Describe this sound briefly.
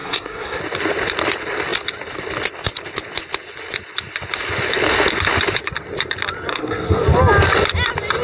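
Snow tube sliding down a packed, bumpy snow slope.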